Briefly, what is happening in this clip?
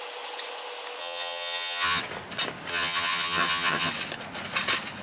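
A faint steady hum.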